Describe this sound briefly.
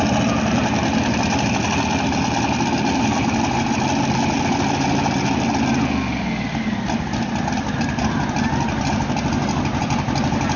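Twin-turbocharged engine of a modified two-wheel-drive pulling truck idling loudly and steadily.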